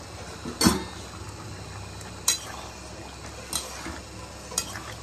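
Metal lid clanks as it is lifted off a wok of simmering ghugni about half a second in. A metal ladle then knocks against the wok three times while stirring the thick curry.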